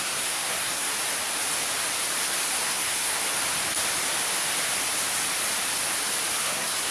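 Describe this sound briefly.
Steady rain, an even hiss with a few sharper single drop ticks.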